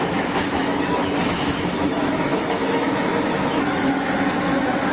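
Metro train running: a steady rumble of wheels on track with a faint, even motor hum.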